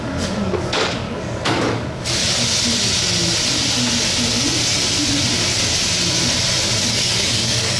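A few light knocks, then about two seconds in a loud, steady hiss starts and holds.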